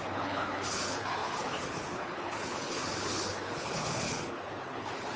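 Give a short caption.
A woman's heavy breathing, sighs and strained exhales, close on a clip-on mic, as she works through a set of banded Smith machine hip thrusts. The sound goes on in repeated breathy pulses, with mic and clothing rustle under it.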